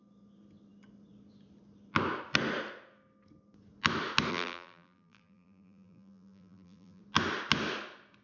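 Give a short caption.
Hand-tool work on a cherry board: a few soft scratching strokes as a line is marked along a square, some light clicks of tools on the bench.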